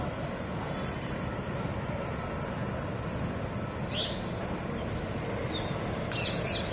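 Street traffic: a steady hum of cars moving slowly along the street, with a bird chirping once about three and a half seconds in and a quick run of chirps near the end.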